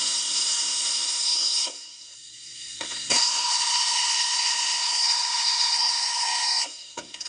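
Pneumatic air ratchet running out the downpipe bolts: a steady whine with air hiss in two long runs, stopping about one and a half seconds in and starting again a second and a half later, then cutting off near the end.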